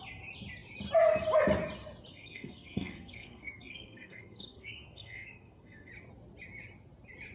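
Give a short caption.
A husky gives a few short, scattered barks.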